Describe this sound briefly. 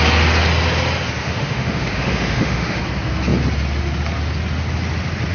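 Small motorcycle and scooter engines running and revving up several times, over the rumble of passing road traffic, with voices talking.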